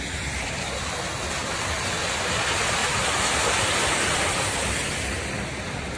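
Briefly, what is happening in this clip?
Vehicles driving through floodwater on a street.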